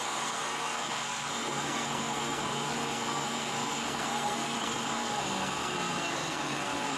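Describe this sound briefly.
Benchtop CNC mill running steadily, its spindle and end mill cutting around the profile of a wooden slingshot blank.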